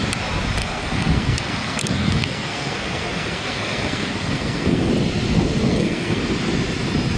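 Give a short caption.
Boeing 767-300ER airliner's jet engines running during its landing rollout on the runway.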